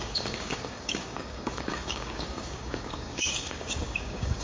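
Tennis being played: a string of irregular sharp knocks from ball bounces and racket hits, with shoe scuffs on the court. The sharpest knock comes near the end.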